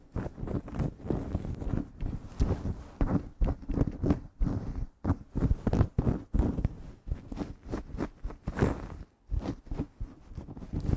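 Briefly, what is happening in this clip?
Long fingernails scratching and rubbing fast through hair and over the scalp, in quick, irregular strokes.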